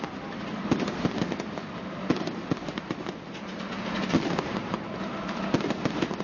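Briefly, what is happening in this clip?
Fireworks display: a dense, unbroken barrage of aerial shells and firecracker-like reports going off in quick succession, with frequent louder bangs.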